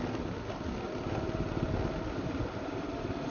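Motorbike engine running steadily while riding along the road.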